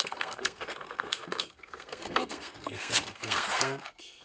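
Clear plastic blister tray crinkling and clicking as it is handled and the plastic tabs holding an action figure in it are cut, a rapid, irregular run of small clicks and crackles.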